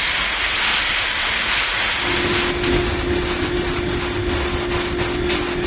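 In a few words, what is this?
airbrush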